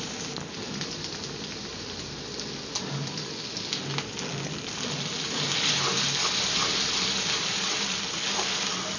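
Onions and spice paste sizzling in hot oil in a karahi, with a metal spatula scraping and clicking against the pan as they are stirred. The sizzle grows louder about five and a half seconds in, as the stirring picks up.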